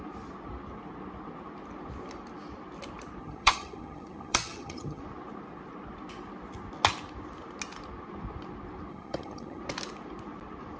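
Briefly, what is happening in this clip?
Small hinged metal mint tins and their cardboard sleeves handled by hand: irregular clicks and taps as the tins are slid out, opened and the mints picked at, over a steady low background hum.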